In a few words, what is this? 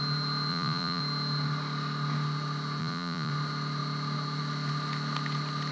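CNC mill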